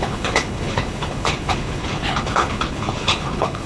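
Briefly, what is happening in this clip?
A paper insert handled by gloved hands: quiet, irregular paper rustles and small crinkling clicks.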